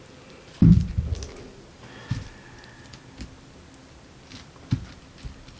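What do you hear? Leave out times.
Handling knocks.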